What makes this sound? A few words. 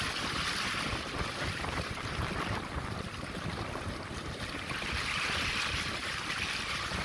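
water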